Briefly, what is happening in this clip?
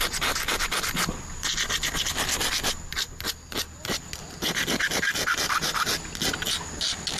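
A blade scraping and shaving a wooden stick in a run of quick, irregular strokes: the pointed end of a tajur pole being sharpened.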